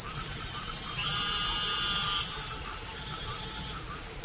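Steady high-pitched insect chirring of a forest's ambience, with a faint drawn-out call about a second in.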